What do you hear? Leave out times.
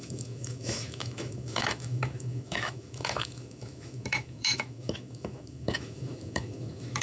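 A steel spoon stirring semolina soaked in milk in a glass bowl, with irregular clinks and scrapes of the spoon against the glass.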